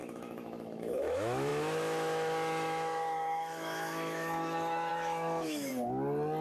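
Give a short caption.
Mitsubishi TL231 two-stroke brush-cutter engine idling.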